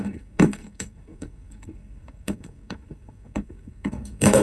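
Fingernails picking and clicking at the plastic-wrapped cardboard of a sealed iPad box, trying to get it open: scattered small clicks and scratches, with a louder cluster of crinkling near the end.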